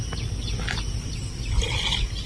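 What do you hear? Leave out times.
Outdoor rural ambience.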